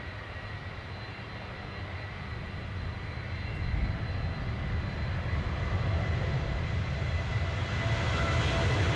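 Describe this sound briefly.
The two jet engines of a Boeing 767-300 airliner running as it rolls along the runway after landing, growing steadily louder as the aircraft approaches.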